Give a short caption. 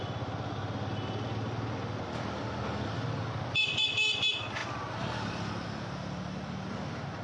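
Busy street traffic with vehicle horns honking.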